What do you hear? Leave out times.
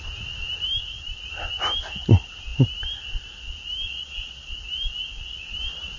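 A person imitating an owl's hoot as a turkey hunter's locator call, meant to shock a roosted gobbler into gobbling.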